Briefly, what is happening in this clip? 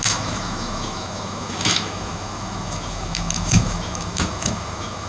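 Plastic Lego bricks clicking as they are handled and pressed together onto a small model, a series of sharp snaps.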